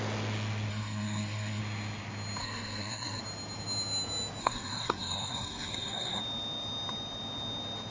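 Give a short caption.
Electric motor and propeller of a radio-controlled Beech Staggerwing model biplane in flight.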